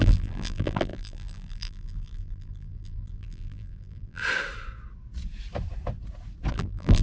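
Car keys jangling, with scattered clicks and knocks as they are handled in the car's cabin. One sharp click comes about six and a half seconds in, and a short rushing sound about halfway. A low steady hum runs beneath.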